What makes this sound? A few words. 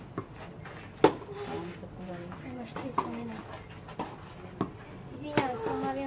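tennis ball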